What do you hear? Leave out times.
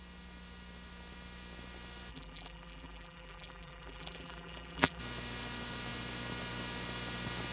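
Electrical mains hum with a steady hiss, slowly growing louder.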